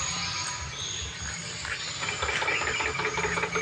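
A dog chewing food off a plastic plate, with a run of short wet, clicky chewing sounds in the second half over a low rumble.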